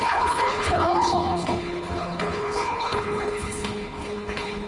豐年公園, Beitou, Taipei City - Community party
Community party, Sony PCM D50 + Soundman OKM II